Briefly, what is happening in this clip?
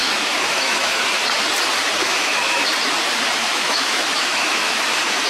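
Steady rain falling on a pond and the surrounding leaves, an even hiss with a few faint high ticks.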